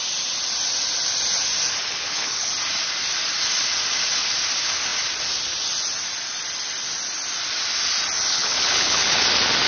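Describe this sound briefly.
Water spraying from a nozzle as a fine mist onto young pomelo trees and their leaves: a steady hiss.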